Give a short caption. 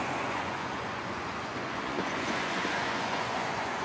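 A bus driving past close by, its road noise mixed with a slow freight train rolling past on the tracks.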